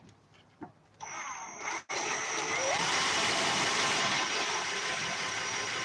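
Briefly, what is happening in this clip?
Cordless drill spinning a circular saw's armature with a file held against the copper commutator, dressing its damaged surface.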